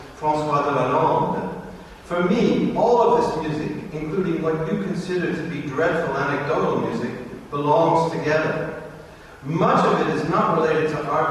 Rijeka, Leigh Landy ConversationWith Pierre Schaeffer - iConference PS2010
Rijeka, Croatia